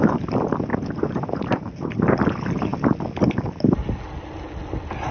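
Gravel bike rolling fast over a gravel road: tyre crunch and an irregular clattering rattle from the bike, which the rider partly puts down to hub cones in his front and rear wheels working loose. About four seconds in it changes abruptly to a steady wind rush on the microphone.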